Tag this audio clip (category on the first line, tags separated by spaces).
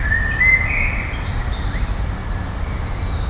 Soundscapes > Nature
data-to-sound Dendrophone phenological-recording field-recording artistic-intervention weather-data natural-soundscape sound-installation raspberry-pi modified-soundscape alice-holt-forest nature soundscape